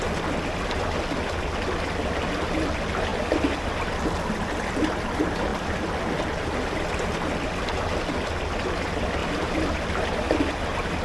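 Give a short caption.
Steady rushing of river water pouring down a fish ladder, with white water spilling over its steps.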